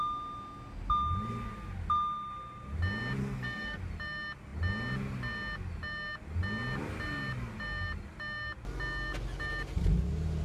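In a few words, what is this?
car engine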